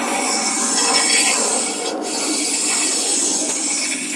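Fine diamond hone stone rubbed back and forth along the ground ways of a CJ0618 7x12 mini lathe bed, dressing off nicks and burrs. It makes a steady scraping hiss in two long strokes of about two seconds each, with a short knock near the end.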